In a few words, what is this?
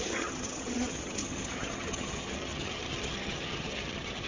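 slime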